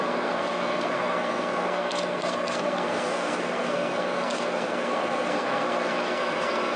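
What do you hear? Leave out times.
Steady engine drone with a stack of even tones, holding the same pitch and level throughout.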